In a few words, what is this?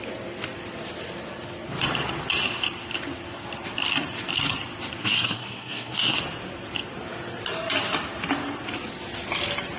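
power driver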